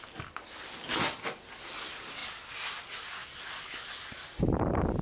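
Sponge float rubbing over a fresh cement finish coat, a continuous gritty scraping as it knocks down the rough high spots to smooth the wall. A louder, dull burst of noise comes about four and a half seconds in.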